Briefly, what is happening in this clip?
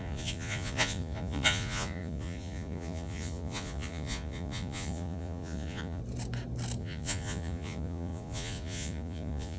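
Small craft scissors snipping again and again, trimming paper and washi tape along the edges of a card.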